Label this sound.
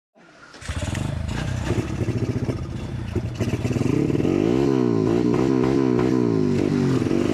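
motorcycle engine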